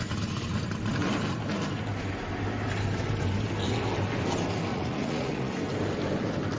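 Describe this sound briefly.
Race car engine running loud and steady at high revs.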